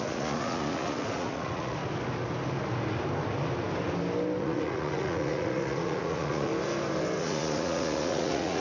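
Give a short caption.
A field of USAC Silver Crown race cars running laps, several engines at once, loud and continuous, their pitch wavering up and down as cars pass.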